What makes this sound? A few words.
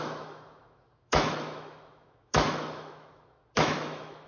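pistol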